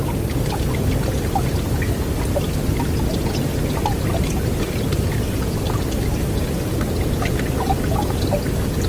Forêt d'Éperlecques, France - Corbeaux D'Eperlecques
Corbeaux dans clairière forêt d'Eperlecques, en hiver.
11 February, ~18:00